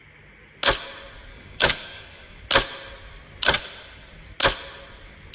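Clock ticking about once a second, sharp ticks each with a short ringing tail, starting about half a second in after near silence: a waiting-time ticking effect.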